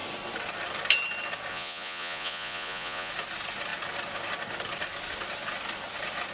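Electric gear motor of a BS-005 copper wire stripping machine running steadily with no wire in it, a continuous hiss-like hum. There is one sharp click a little over half a second in.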